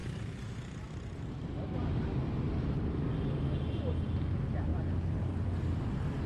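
Road traffic of many motorbikes and scooters passing close by, a steady low engine noise that grows louder about one and a half seconds in.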